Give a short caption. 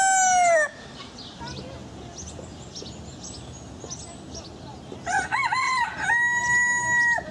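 Roosters crowing over and over.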